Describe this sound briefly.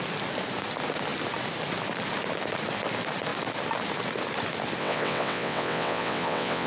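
Rain falling steadily: an even hiss dotted with sharp drop ticks.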